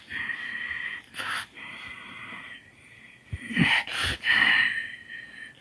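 A person breathing close to a phone's microphone, with a faint steady high whistle, and several short rustles as the phone shifts against the bedding, loudest about three and a half seconds in.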